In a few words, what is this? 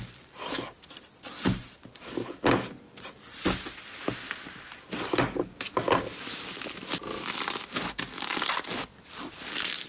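slime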